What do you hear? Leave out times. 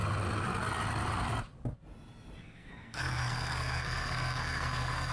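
Small 12–24 V DC motor running a homemade coconut grater, its belt-driven drum of drink-can metal on PVC pipe rasping coconut flesh with a steady hum and rattle.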